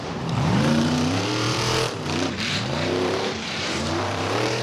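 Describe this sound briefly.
Rock bouncer buggy engines revving hard in repeated throttle bursts, the pitch rising and falling with each burst, with frequent sharp knocks.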